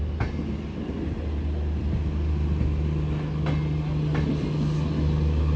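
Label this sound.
train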